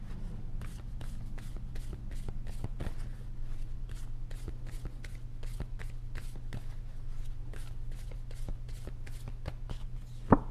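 A deck of oracle cards shuffled by hand: a steady run of quick, soft card flicks, a few a second.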